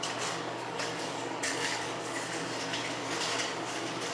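Store background noise: a steady low hum with scattered clinks and clatter over it.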